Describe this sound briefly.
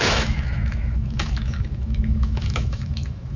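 Rubbery casting mold being peeled and torn off a cast hand with the fingers, heard as small clicks and soft crackles.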